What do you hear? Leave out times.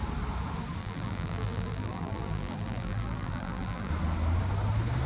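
Road traffic at a roundabout: cars driving past with engine and tyre noise.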